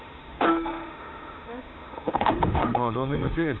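A single sharp rifle shot with a short ring about half a second in, followed about two seconds later by a quick run of clicks and rattling.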